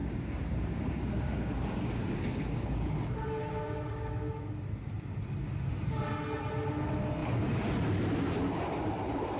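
Train horn blowing twice, each blast about one and a half to two seconds long, over the steady rumble of passing trains. Near the end, passenger coaches behind a CC 206 diesel-electric locomotive run past close by with wheel clatter, the loudest part.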